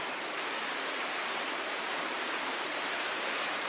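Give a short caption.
Steady wind and sea surf breaking on a rocky shore.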